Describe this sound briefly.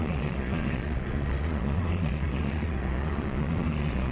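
Freight train of trash containers on flatcars rolling steadily past: a continuous rumble of steel wheels on rail.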